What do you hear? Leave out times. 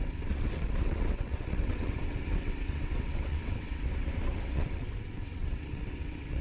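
Royal Enfield Himalayan single-cylinder motorcycle at road speed, played back fast: engine running under heavy wind rumble on the microphone.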